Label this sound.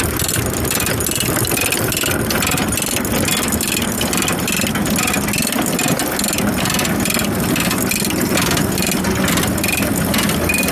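manure spreader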